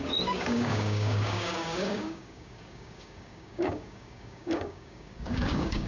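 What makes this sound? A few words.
cabinet drawer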